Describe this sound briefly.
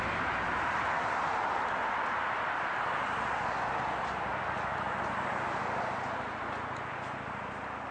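Road traffic passing close by on a bridge roadway: a steady hiss of tyres from cars.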